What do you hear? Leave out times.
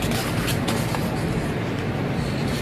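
A page of a picture book being turned.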